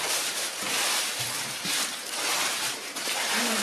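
Footsteps crunching and rustling through a thick layer of dry dead leaves.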